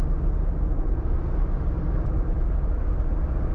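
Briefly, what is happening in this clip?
Traffic noise from driving along a city avenue: a steady, loud low rumble of road and engine, with several vehicles briefly whooshing past.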